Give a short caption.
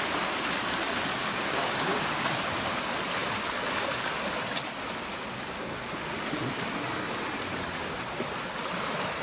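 Fast-flowing water rushing and churning past a concrete channel edge, a steady hiss of running water.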